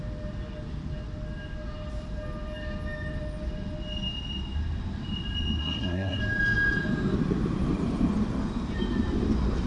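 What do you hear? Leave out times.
Alstom Citadis 302 trams running on street track through a tram stop: a continuous low rolling rumble of steel wheels on rail.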